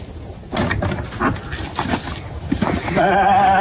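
A few knocks and clicks as a wooden shed door is worked open. Near the end comes a bleat: one long, wavering call lasting about a second.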